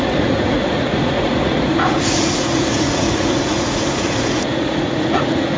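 Coarse salt poured over whole fish for a salt crust, a high, even hiss that starts about one and a half seconds in and stops sharply about two seconds later, over a steady kitchen hum.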